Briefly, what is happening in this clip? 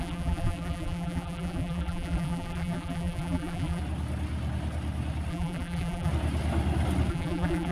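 Massey Ferguson 245 DI tractor's three-cylinder diesel engine running at a steady speed, driving a multicrop thresher whose drum and sieves add a steady noisy din as it threshes.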